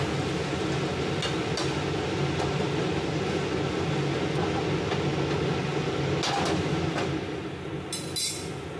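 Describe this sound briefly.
Parathas cooking on iron tawas over a gas stove.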